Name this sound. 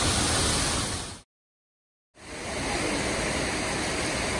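weir water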